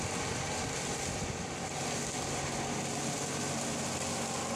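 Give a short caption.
Case IH Steiger 350 HD four-wheel-drive tractor's diesel engine working steadily under load while it pulls a 330 Turbo disc tillage tool through the soil, with the discs rattling in the dirt.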